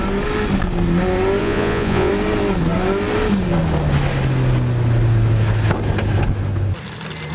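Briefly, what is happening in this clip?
Rally car engines revving hard through snowy corners, one car after another, the engine note climbing and dropping with throttle and gear changes. The sound changes abruptly several times as one car gives way to the next.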